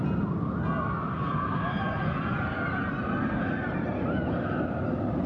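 Steel roller coaster train running along its track, a loud steady rumble, with riders' screams wavering above it.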